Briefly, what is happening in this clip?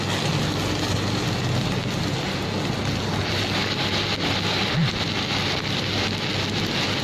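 Shami tikki patties sizzling in shallow oil on a hot tawa.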